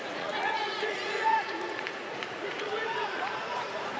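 Arena crowd at a wrestling match: many voices shouting and yelling over one another above a steady hubbub.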